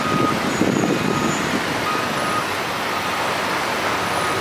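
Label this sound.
backup beeper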